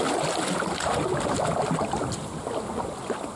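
Paddle strokes splashing and water washing along the hull of a 14 ft Kingfisher sit-on-top kayak as it paddles past, with a few sharp drips and splashes, fading as the kayak moves away.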